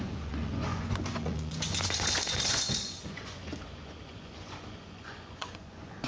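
Scuffling of a puppy and a larger dog play-fighting right at the microphone: rustling and rubbing with a louder burst about one and a half seconds in, then a few sharp clicks near the end.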